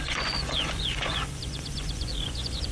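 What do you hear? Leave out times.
Small birds chirping and trilling in quick, high, sliding calls, over a faint steady hum.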